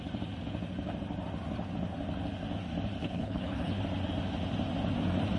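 Sprint car engine running at a low, steady speed with no revving, growing gradually louder as the car comes closer.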